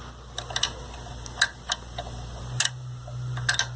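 Steady low mains hum from a 1932 Aztec cathedral vacuum-tube radio's speaker, the radio powered up on the bench, with about seven sharp irregular clicks over it.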